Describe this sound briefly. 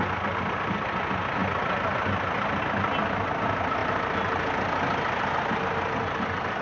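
Street procession noise: vehicles running and people talking, with a steady low hum underneath.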